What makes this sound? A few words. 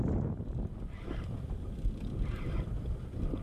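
wind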